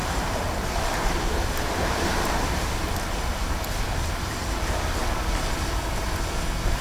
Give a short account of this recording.
ambience of a fallen cave filled with water. man who previously jumped into the cave (water if located about 5m down) swimming about in the water with a camera, randomly talking to to camera, presumably filming a review of the place. Another man flying a drone and filming the other guy. Drone getting in and out of the cave. (roland r-07)